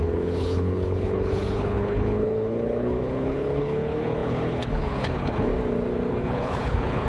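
1986 Porsche 924S's 2.5-litre four-cylinder engine pulling under acceleration, heard from inside the cabin. Its pitch climbs steadily for about five seconds, drops at an upshift, and the engine runs on at a steadier pitch.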